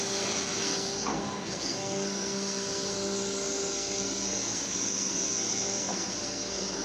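Mini excavator running while digging: a steady engine and hydraulic hum with a faint higher whine, and a few light knocks.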